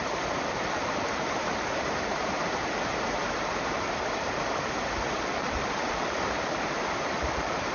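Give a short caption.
A river's water rushing steadily, an even, unbroken hiss of flowing water.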